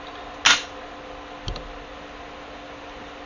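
Two clicks from the RC truck's hinged cage being worked against its steel sliders on the chassis: a sharp one about half a second in, then a fainter one with a low thump a second later.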